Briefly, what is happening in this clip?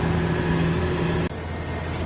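Kubota DC70 rice combine harvester's diesel engine running steadily at working speed as the machine travels on its tracks, with a deep, even hum.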